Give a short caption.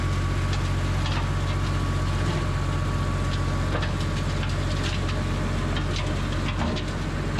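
Lamborghini tractor's diesel engine running steadily while driving a rear flail mower through undergrowth, with many sharp ticks and crackles of vegetation and twigs being chopped.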